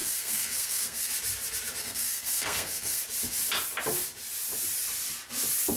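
Nylon brush scrubbed quickly back and forth along a waxed ski base, a rhythmic bristle hiss in rapid, even strokes with a few sharper knocks. This is the final polishing pass that buffs the base to a shine after scraping and brushing.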